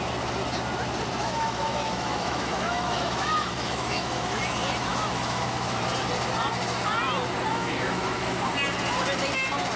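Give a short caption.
A fire truck's engine running in a steady low drone as it rolls slowly past, with crowd voices chattering throughout.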